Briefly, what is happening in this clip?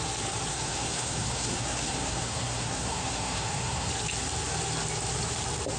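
Battered chicken pieces (karaage) frying in hot oil in a wok, a steady sizzle with sharp clinks of a metal strainer against the wok.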